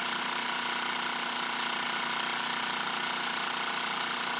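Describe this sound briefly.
Wilesco toy live-steam engine running fast and steady: an even mechanical whir with a hiss of steam over it, holding the same speed throughout.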